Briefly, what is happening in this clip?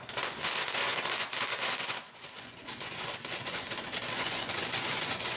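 Black Cat Bellagio Fountain, a ground firework fountain, spraying sparks with a steady hiss and dense, rapid crackling. The crackle dips briefly a few times.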